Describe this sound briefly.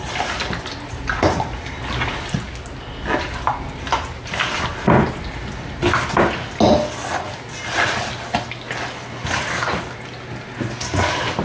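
Gloved hands squishing and turning chicken drumsticks in a thick marinade in a stainless steel bowl: wet squelching and dripping.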